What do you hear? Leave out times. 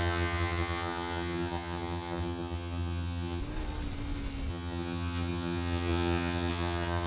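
Motorcycle engine running under load.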